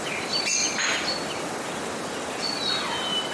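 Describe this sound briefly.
Scattered short bird calls and chirps, several falling in pitch, with a few sharp clicks.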